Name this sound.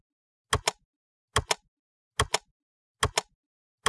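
clicks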